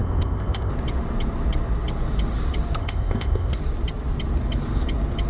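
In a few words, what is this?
turn signal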